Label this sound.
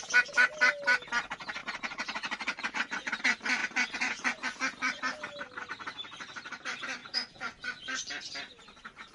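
duckling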